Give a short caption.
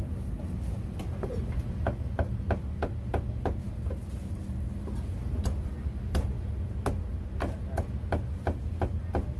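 Meat cleaver chopping braised pork on a thick round wooden chopping block: runs of quick, sharp chops separated by short pauses, over a steady low rumble.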